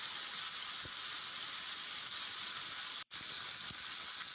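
Fish pieces shallow-frying in hot oil in a pan, sizzling steadily. The sound drops out for an instant about three seconds in.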